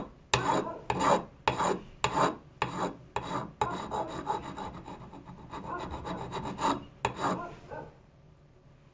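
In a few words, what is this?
metal file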